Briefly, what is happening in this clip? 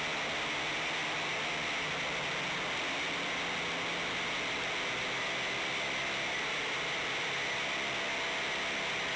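Small drone's electric motors and propellers running loudly without a break, with a steady high whine and lower tones that waver in pitch as the motors change speed, heard close up and distorted as if from the drone's own microphone.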